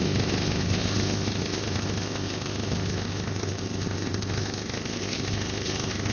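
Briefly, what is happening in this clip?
Motorboat engine running steadily while under way, with the rush of water and wind.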